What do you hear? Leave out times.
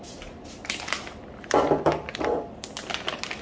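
Hard plastic food storage containers knocked, slid and set down, with lid clicks.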